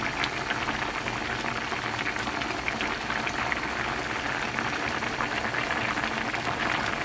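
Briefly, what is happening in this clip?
A pan of Korean soft tofu stew (sundubu-jjigae) boiling hard: a steady bubbling with many small pops.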